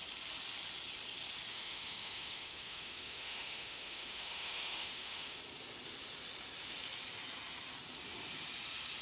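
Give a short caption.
Water hose spraying water onto an outdoor AC condenser coil.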